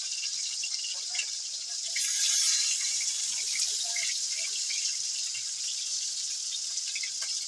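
Sliced onion sizzling in hot mustard oil in a kadhai on a gas stove: a steady frying hiss that swells louder for about a second, about two seconds in.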